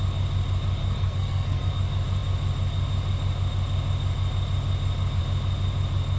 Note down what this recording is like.
XY stereo recording - noisy powerplant on the way to the beachside. ZoomH2n